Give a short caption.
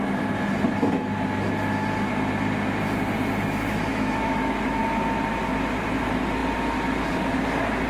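Running sound of a Meitetsu 3100 series electric train accelerating: the traction motor whine rises slowly and steadily in pitch over rumbling rail noise.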